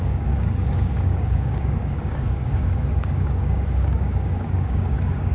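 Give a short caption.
Steady outdoor street ambience: a constant low rumble with a light hiss over it and no distinct events.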